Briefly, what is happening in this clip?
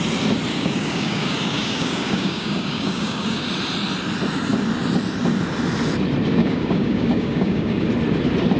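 A2 pacific steam locomotive passing at speed with its safety valves lifting, a loud steam hiss over the train noise. Its Mk1 and Mk2 coaches follow with a rumble and clatter of wheels over the rail joints.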